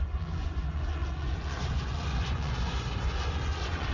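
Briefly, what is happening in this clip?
JetCat P300 Pro turbine of a large model jet running continuously as the aircraft flies aerobatics. Its whine drifts slowly up and down in pitch over a steady rush.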